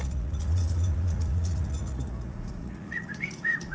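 A cast-iron radiator's bleed valve spitting air and water while a hot-water heating system is refilled and bled, the sign that the radiator is filling. A low rumble runs through the first half, and a few short high squeaks come near the end.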